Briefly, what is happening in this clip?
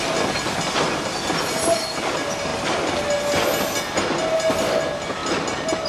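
A train running.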